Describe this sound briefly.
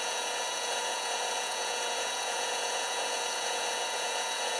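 Metal lathe running, feeding a twist drill from the tailstock into spinning aluminium stock: a steady machine whine made of several fixed tones.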